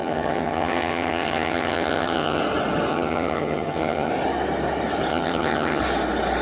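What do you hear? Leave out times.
Handheld butane gas torch on a cartridge can, its flame jet hissing steadily as it is held on a tray of cherry wood chips to light them for smoking.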